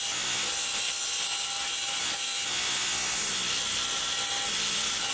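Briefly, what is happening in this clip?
Belt grinder running with an S35VN stainless steel knife blank pressed edge-on against the belt, a steady grinding hiss that swells each time the steel is pushed into the belt.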